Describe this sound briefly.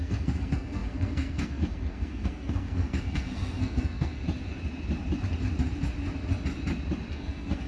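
ICE 4 (class 412) electric high-speed train rolling past, a steady low rumble with its wheels clicking over rail joints and points.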